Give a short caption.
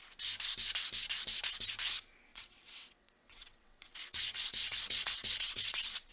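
Sandpaper rubbed quickly back and forth over a small wooden quarter-sphere piece, smoothing its edges. The sanding comes in two short bouts of rapid, even strokes.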